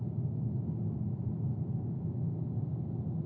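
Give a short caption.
Steady cabin noise of a Boeing 777-300ER in flight, heard inside the passenger cabin: a constant low rush of airflow and engines that holds an even level throughout.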